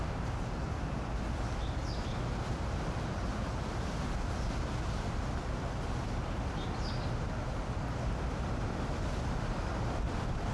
Zhongzheng Rd., 淡水區., New Taipei City - Windy
Windy, Birds singing, Traffic Sound
Sony PCM D50